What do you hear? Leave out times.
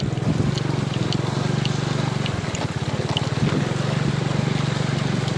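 Motorcycle engine running at low speed with a steady, rapid low pulse while the bike rolls through shallow floodwater, with light splashing ticks of water over it.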